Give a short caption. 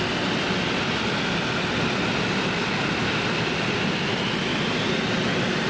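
Steady cabin noise of a light high-wing aircraft in flight: the engine and propeller drone mixed with rushing airflow, with a few faint high tones drifting slowly up and down in pitch.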